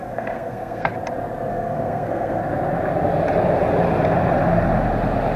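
A motor vehicle running and moving, with engine hum and rushing tyre noise that grow louder over a few seconds and then ease off. A single sharp click about a second in.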